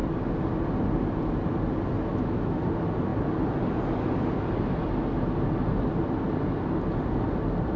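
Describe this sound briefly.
Steady road noise inside a car cruising on a motorway at about 60 mph: tyre roar and engine hum, even in level throughout.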